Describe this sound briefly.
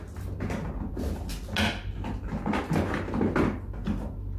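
Short, irregular knocks and clicks of things being handled in an open cabinet drawer.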